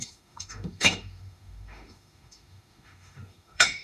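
A person eating rice and fish curry by hand from a steel plate: soft chewing and mouth sounds, with two sharp clicks, one about a second in and one near the end.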